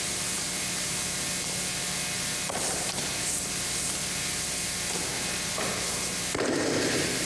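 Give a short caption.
Thuds and slaps of bodies and hands on gym mats, ringing briefly in the hall, over a steady tape hiss.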